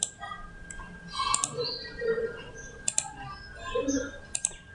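Computer mouse clicks, mostly in quick pairs about every second and a half, as faces are picked on screen.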